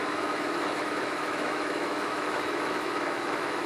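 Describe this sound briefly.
Milling machine spindle running steadily while a half-inch end mill cuts along the side of a metal block.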